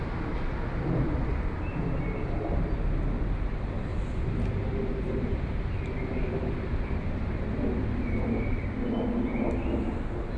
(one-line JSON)
{"title": "schönfeldsraße 19 rgb., 慕尼黑德國 - soundwalk", "date": "2014-05-10 19:14:00", "description": "Walking in and outside the gallery space, Birdsong, Traffic Sound", "latitude": "48.15", "longitude": "11.58", "altitude": "519", "timezone": "Europe/Berlin"}